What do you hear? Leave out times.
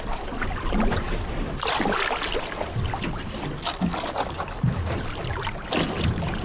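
Water splashing and sloshing against the boat's side where a landed yellowfin tuna is held at the waterline to be unhooked and bled.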